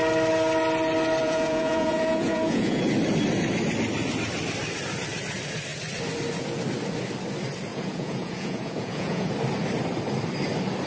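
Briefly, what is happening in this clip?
Freight train wagons rolling past on the rails, their noise fading steadily as the train moves away.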